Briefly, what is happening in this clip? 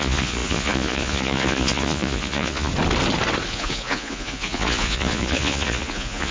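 Mountain bike riding down a rocky forest trail: tyres rumbling over rocks with frequent knocks and rattles from the bike and the chest-mounted camera, and wind on the microphone.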